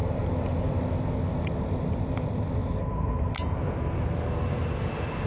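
Autorack freight cars rolling past on the rails: a steady low rumble of wheels on track, with a sharp click about three and a half seconds in.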